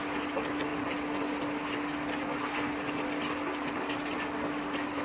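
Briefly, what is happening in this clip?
Wooden spatula stirring chunks of pork and vegetables in tomato sauce in a wok, with a few light scrapes and knocks against the pan, over a steady hum.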